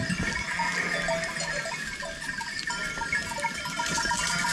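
A flock of sheep on the move, with small bells clinking irregularly in short pitched tinks.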